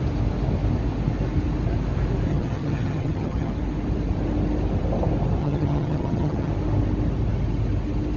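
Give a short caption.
Street traffic at a city intersection.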